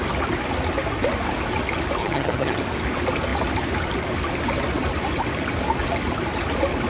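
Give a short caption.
Shallow snowmelt stream flowing steadily over its bed between banks of shelf ice, a continuous even rush of moving water with fine trickling detail.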